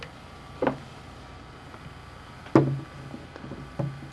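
Three dull knocks, the loudest near the middle, as a handheld phone is picked up and handled against the desk.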